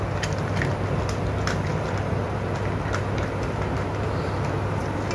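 Poodles eating from metal and ceramic bowls: scattered faint clicks and ticks of chewing and food against the bowls, over a steady low hum.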